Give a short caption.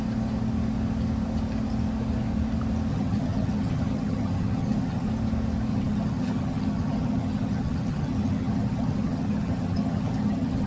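Steady low mechanical hum, like a motor or appliance running.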